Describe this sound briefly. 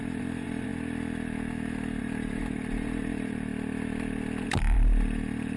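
Dirt bike engine running at steady revs while riding.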